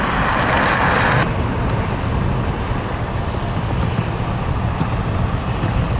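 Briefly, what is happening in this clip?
Wind rumbling on a camcorder microphone outdoors.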